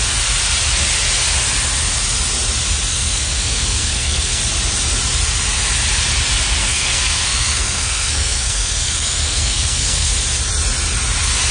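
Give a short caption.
Gravity-feed compressed-air spray guns hissing steadily as they atomise paint, over a steady low hum.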